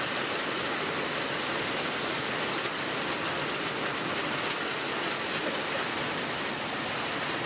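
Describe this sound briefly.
Heavy rain falling steadily, a dense even hiss of downpour.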